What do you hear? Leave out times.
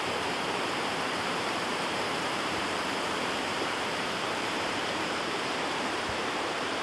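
Creek water rushing over rocks, with a small waterfall pouring out of a rock face into the stream.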